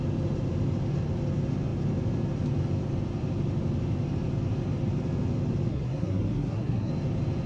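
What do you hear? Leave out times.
Fendt 720 tractor's six-cylinder diesel running steadily under load while pulling a reversible plough, heard from inside the cab, its note shifting slightly a couple of times.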